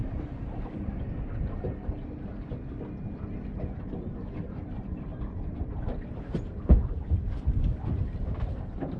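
Wind buffeting the microphone on a boat, a steady low rumble, with scattered light knocks and one louder thump about six and a half seconds in.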